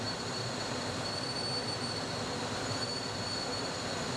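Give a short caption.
Cabin noise of an HU-25C Falcon twin-turbofan jet in cruise flight, heard in the cockpit: a loud, even rush of airflow and engine noise with a high, steady whine over it.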